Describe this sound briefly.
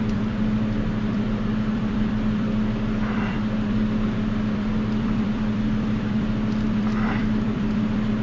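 A steady, even machine hum with one strong low tone.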